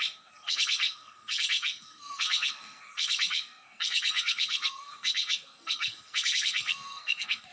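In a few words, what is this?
myna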